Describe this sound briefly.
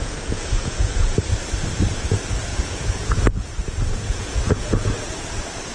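Wind buffeting the camera's microphone: a low rumbling rush with scattered short knocks.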